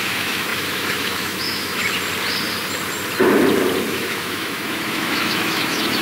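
Steady low outdoor background noise with a few faint high chirps. About halfway through, a sudden loud rush of noise cuts in and fades over about half a second.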